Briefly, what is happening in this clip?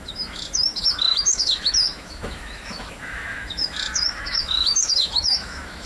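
Small birds chirping and singing over a steady low hiss.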